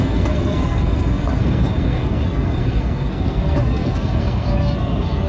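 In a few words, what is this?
electric train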